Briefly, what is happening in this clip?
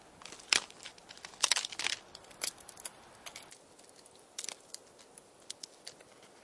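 Paper wrapping and beeswax foundation sheets crinkling and tearing as they are handled and broken up by hand.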